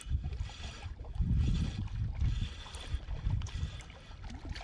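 Wind buffeting the microphone in low rumbling gusts, over the faint whir of a spinning reel being cranked against a hooked fish on a bent rod.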